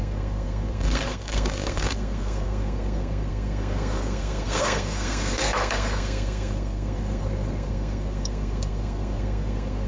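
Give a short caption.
Steady low electrical hum under a few brief rustling and scraping handling noises.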